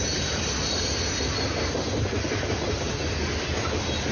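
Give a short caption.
Freight train of open-top hopper cars rolling past close by: steady rumble and clatter of steel wheels on the rails.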